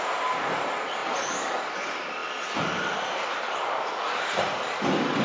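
Radio-control 2WD racing buggies running laps on an indoor carpet track: a steady, fairly faint mix of electric motor whine and tyre noise carried through the hall, with the odd brief tone from a car passing.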